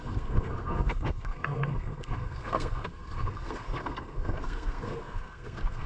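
Wind buffeting the microphone in an uneven low rumble, with scattered clicks and knocks from a handline being hauled in by hand aboard a small outrigger boat.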